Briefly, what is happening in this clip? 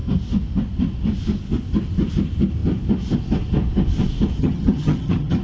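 Steam locomotive working hard with a fast, even beat of exhaust chuffs and a hiss of steam, growing louder as it approaches.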